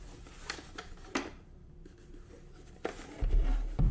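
Siglent SDS1202X-E bench oscilloscope's plastic case being handled and turned over on a desk: a few light clicks and rustling, then a dull thump about four seconds in as it is set down upright.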